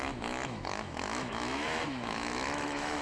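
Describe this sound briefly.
Honda TRX450ER sport ATV's single-cylinder four-stroke engine running under way, heard from the rider's position.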